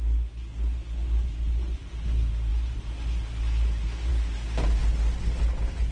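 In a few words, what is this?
wind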